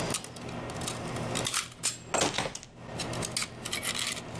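A T50 staple gun being reloaded: sharp metal clicks and clatter as the magazine is opened, staples go in and it snaps shut. The loudest snaps come a little past two seconds in.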